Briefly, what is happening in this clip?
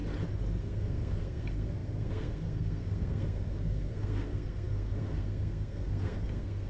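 Dishwasher running mid-cycle: a steady low hum from the pump motor under the wash of spraying water.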